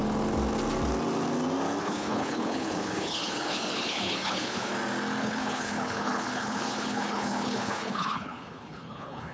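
Nissan 240SX drag car doing a burnout: the engine revs up and is held at high, steady revs while the rear tyres spin on the pavement, then cuts off suddenly about eight seconds in.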